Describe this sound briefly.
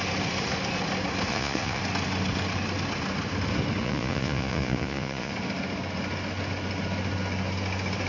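Diesel engine of a Kubota DC70 combine harvester running steadily while the machine cuts and threshes rice: a constant drone with a low hum.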